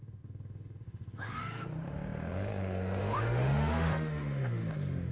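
Small dirt bike engine running, then revved hard, climbing in pitch and falling back, loudest about three to four seconds in. A short shout comes about one and a half seconds in, and a brief knock near the top of the rev.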